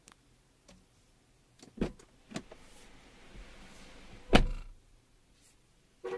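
A few light clicks, then the driver's door of a 2019 Cadillac XTS unlatched and opened with several thumps, the loudest about four and a half seconds in, and a steady hiss of outside air coming in between them. A short tone sounds near the end.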